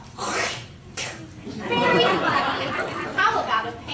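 Speech: actors' voices talking on a stage, with a short, sharp, breathy burst about half a second in.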